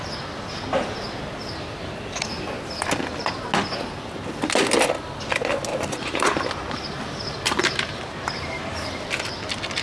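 Clicks and knocks of a clear plastic tub of dry cat food being opened and handled, the loudest two knocks about four and a half and six seconds in. Near the end comes a quick run of small rattles as the tub full of kibble is set down on the asphalt.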